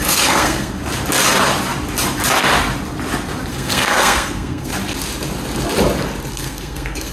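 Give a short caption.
Clear plastic wrapping being pulled and torn off a new mattress.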